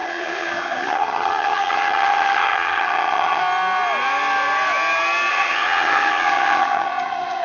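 Several stunt motorcycle engines revving high, their revs held for seconds and sliding slowly up and down, with crowd noise behind.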